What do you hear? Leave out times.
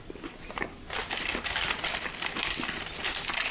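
Close-up chewing of battered, deep-fried mussels: crisp crunching bites of the fried batter in clusters, with quieter chewing between.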